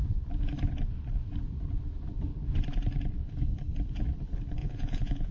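Riding noise from a bicycle on a dirt singletrack trail: wind rumbling on the camera's microphone, with the bike rattling over bumps in clusters about a half, two and a half and four and a half seconds in.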